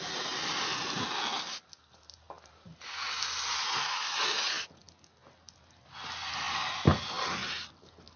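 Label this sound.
scraping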